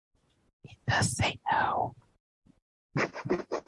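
A person's voice, quiet and breathy: a short whispered phrase about a second in, then a quick run of short bursts near the end.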